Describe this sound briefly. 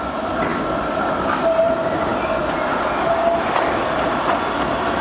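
Articulated low-floor city tram running past on street track, a rumble with a high whine that wavers slightly in pitch.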